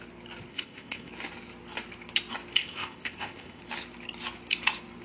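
Close-up chewing and crunching of crispy fried pork chicharon, with many short, sharp crunches scattered irregularly through the chewing.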